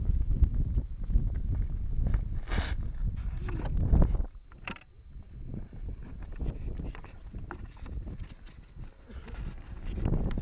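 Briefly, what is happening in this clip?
Rubbing and rumbling noise from a small keychain camera's microphone being handled against skin and clothing, with scattered knocks.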